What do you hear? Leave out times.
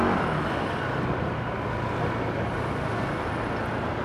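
Honda PCX 125 scooter's single-cylinder four-stroke engine running with tyre and road noise while riding through city streets.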